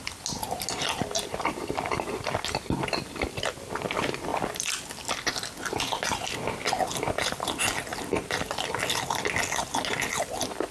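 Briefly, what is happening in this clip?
Close-miked eating: biting into and chewing a soft white log-shaped snack.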